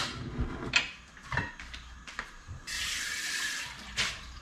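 Tabletop gas stove being lit under a pot: a few clicks and knocks, then about a second of steady gas hissing that cuts off sharply, and one more knock near the end.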